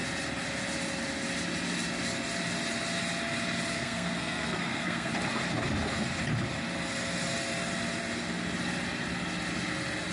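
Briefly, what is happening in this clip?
Hitachi Zaxis 210F excavator's diesel engine running steadily under hydraulic load as the machine swings and digs, with the dump truck's engine idling alongside.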